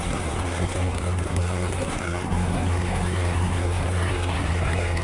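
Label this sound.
airplane engine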